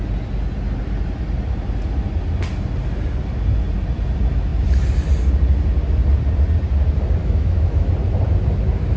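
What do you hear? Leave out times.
Hong Kong MTR C-train metro car pulling out of a station in energy-saving mode, heard from inside the carriage: a steady low running rumble that grows louder as the train gathers speed.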